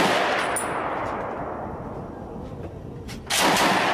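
Browning Automatic Rifle firing on slow automatic: a short burst just before the start rings out into a long echoing decay, and a second short burst comes about three and a half seconds in. A light metallic ding follows each burst.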